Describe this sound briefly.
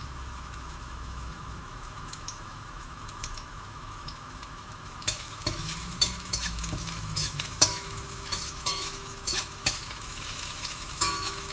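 Chopped garlic sizzling in hot oil in a stainless steel wok, stirred with a metal spatula that clicks and scrapes against the pan many times.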